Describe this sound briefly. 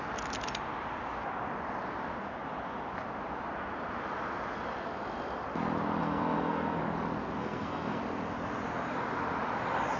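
Steady traffic noise from cars and vans passing on a busy multi-lane road.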